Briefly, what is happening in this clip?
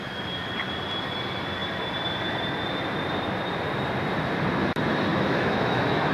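A rear-engined twin-jet airliner of the DC-9 type spooling up for takeoff.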